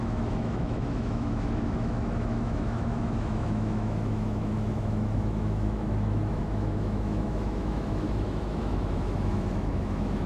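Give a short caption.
Motorboat engine running steadily as the boat moves along under power, with wind buffeting the microphone and water rushing past the hull.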